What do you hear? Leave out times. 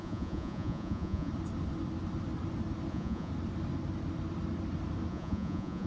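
Steady low rumble and hum of a Metrolink commuter train hauled by an EMD F59PH diesel locomotive, heard from on board.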